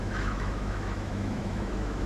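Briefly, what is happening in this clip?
Pond aerator running: steady churning and splashing of water over a constant low motor hum.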